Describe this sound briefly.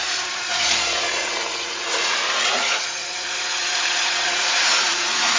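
Motors and ducted props of a small 2S brushless FPV whoop drone (Eachine Novice-I 75) in flight: a buzzing whine that rises and falls in pitch with throttle.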